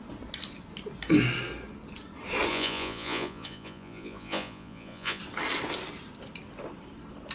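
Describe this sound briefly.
Chopsticks clicking and scraping against a ceramic bowl while a man eats stir-fried spicy fire noodles fast, with chewing and mouth noises between the clicks.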